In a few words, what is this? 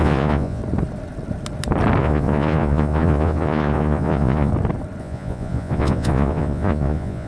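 wind noise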